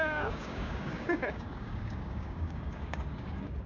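A drawn-out, high-pitched vocal cry from a young man at the start, its pitch rising then holding, followed by a brief second vocal sound about a second later. Low street background rumble fills the rest, with a single click near the end.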